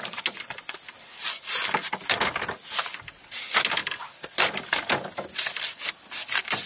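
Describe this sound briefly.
Split bamboo strips clacking and scraping against each other as they are woven over and under into a flat mat.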